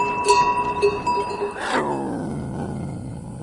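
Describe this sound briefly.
Steady bell-like ringing tones with light clicks.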